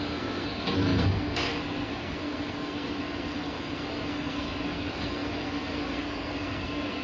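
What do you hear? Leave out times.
Taipei Metro C371 electric train departing.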